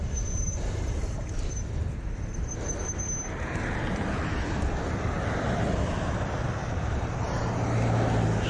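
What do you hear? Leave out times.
Wind rushing over the microphone of a moving bicycle: a steady, loud rumble, with road and traffic noise.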